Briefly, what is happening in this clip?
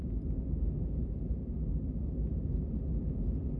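Airbus A320's jet engines and airflow heard from inside the passenger cabin: a steady, loud low rumble.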